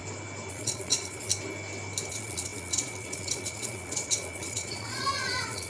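Steel spoon clicking and scraping against a paper packet and plate as cornflour is spooned out, a string of light, irregular clicks. A cat meows briefly about five seconds in and again right at the end.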